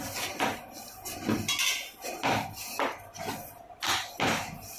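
Wooden rolling pin rolling out a sheet of dough on a wooden chopping board, giving about six light knocks of wood on wood at uneven intervals.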